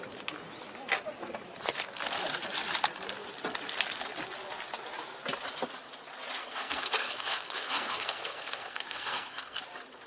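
Irregular clicks, knocks and rustling of handling inside a tractor cab.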